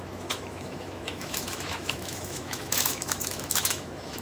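Plastic candy wrapper crinkling in the hands: a few faint scattered crackles, then a short run of louder crinkling about three seconds in.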